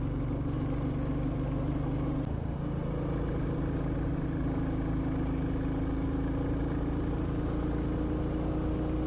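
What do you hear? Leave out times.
Royal Enfield single-cylinder motorcycle engine running under way.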